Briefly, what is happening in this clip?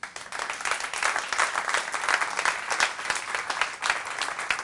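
Audience applauding, many hands clapping at once.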